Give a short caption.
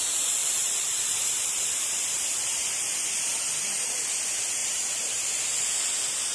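Tall waterfall's falling water making a steady, hissing rush that never lets up.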